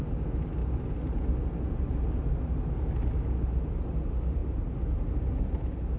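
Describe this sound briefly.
Steady engine and road rumble inside the cab of a 1-ton refrigerated box truck driving at expressway speed.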